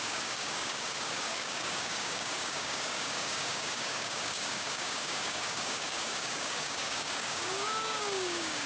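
Mountain stream rushing over rocks, a steady loud wash of water. About seven and a half seconds in, a short pitched sound rises and then falls away.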